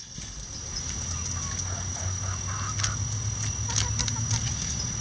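Bantam chickens pecking at a hanging red cabbage: scattered sharp taps of beaks on the leaves, with a few soft clucks in the middle. A steady low rumble and a thin high whine run underneath.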